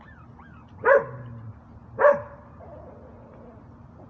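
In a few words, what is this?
dog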